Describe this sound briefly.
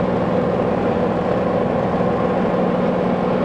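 Light aircraft's piston engine and propeller droning steadily, heard from inside the cockpit, with no change in pitch.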